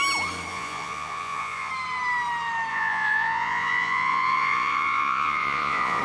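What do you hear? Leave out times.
Fire rescue truck siren on a 2005 Spartan Gladiator fire rescue truck, heard as it passes and drives off.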